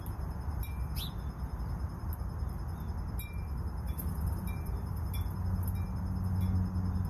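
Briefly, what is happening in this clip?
High chime-like ringing notes struck at irregular intervals, over a steady low rumble.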